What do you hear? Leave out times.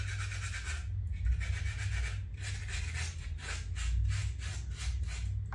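Hand-scrubbing a freshly demoulded white cement and marble-dust planter.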